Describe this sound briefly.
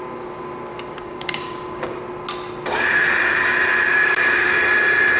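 A few sharp metallic clicks and knocks as the lathe's tool post and handles are set.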